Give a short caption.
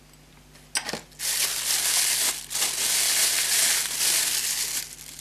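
Clear plastic bag crinkling as hands unwrap a solar LED light from it.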